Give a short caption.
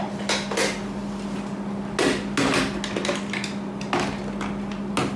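Irregular light clicks and taps of small plastic toy pieces being handled on a tabletop.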